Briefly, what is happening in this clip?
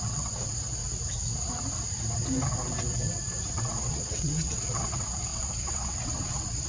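Steady, high-pitched chorus of insects droning without a break, over a low background rumble.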